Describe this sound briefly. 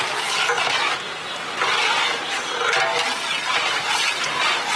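A long metal ladle stirring dal in a large aluminium cooking pot, clinking against the metal, over a steady hiss.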